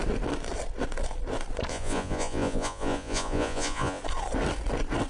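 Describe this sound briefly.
Frozen ice chunks coated in powder being bitten and chewed close to the microphone: a dense run of sharp, crisp crunches in quick succession.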